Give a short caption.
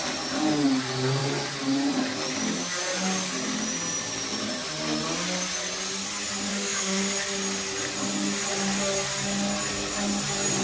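Angle grinder fitted with a sanding disc, running as it sands the flat top of a teak cabinet.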